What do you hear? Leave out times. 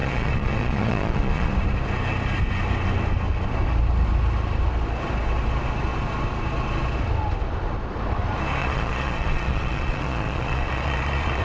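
Yamaha YBR125's single-cylinder four-stroke engine running while riding through city traffic.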